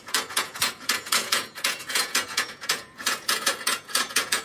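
The hand wheel of a steel Somerset Grill Co asado grill being turned, making a rapid, even metallic clicking of about six clicks a second while the fire basket drops hot embers into the bed below.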